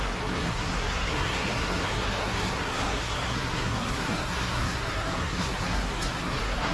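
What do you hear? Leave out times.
Steady city road traffic.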